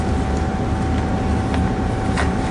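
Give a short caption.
Scattered light clicks and rattles of a motorcycle wiring harness and its plastic connectors being handled and routed, over a steady background hum with a faint steady tone.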